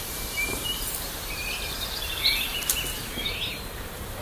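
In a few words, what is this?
birds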